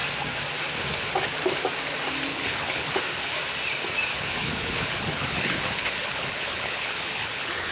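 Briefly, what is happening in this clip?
A steady, even hiss with scattered faint clicks and light taps.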